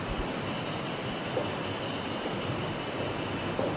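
Steady background room noise: a low, even hiss and rumble with no speech.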